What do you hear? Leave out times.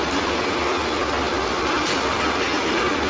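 Eggplant pieces sizzling in hot mustard oil in a steel kadhai, with occasional clicks of a slotted metal spatula against the pan.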